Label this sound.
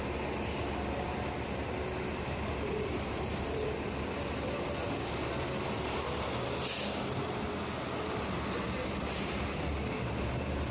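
bus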